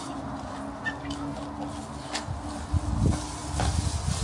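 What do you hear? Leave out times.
Garden fork working into soil and roots: scattered short, faint knocks and scrapes at irregular intervals, a dozen or so spread over the stretch.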